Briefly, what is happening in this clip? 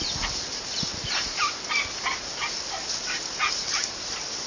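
Dry-scrub outdoor ambience.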